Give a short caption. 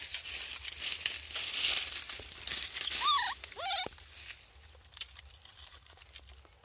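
Infant macaque giving short wavering cries.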